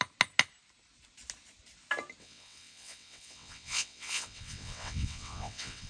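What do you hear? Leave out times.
Hammer tapping concrete blocks down into their mortar bed.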